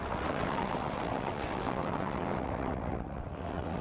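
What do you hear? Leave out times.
Twin Allison T56 turboprop engines and propellers of a C-2 Greyhound coming in to land: a loud, steady propeller drone.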